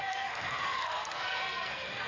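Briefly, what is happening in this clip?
A crowd of spectators talking and calling out in a gymnasium during a basketball game, with a basketball bouncing on the hardwood court now and then.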